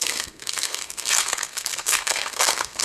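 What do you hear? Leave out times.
Foil wrapper of a 2006 Fleer Ultra football card pack crinkling and tearing as it is ripped open by hand.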